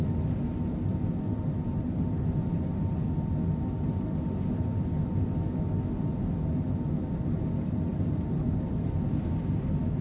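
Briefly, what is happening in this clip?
Boeing 767 jet engines spooling up to takeoff thrust, heard from inside the cabin.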